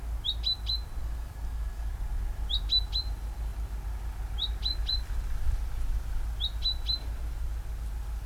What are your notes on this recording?
This is the sound of Julia Desch's meadow in the summertime when she was still at Beech Hill Farm. This is the place where I discovered how important it is to care about wool and where it's from, and these are her sheep baa-ing along with the birds.